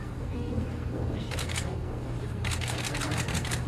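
Camera shutters firing in bursts: a short run of clicks, then a longer rapid burst of about eight clicks a second.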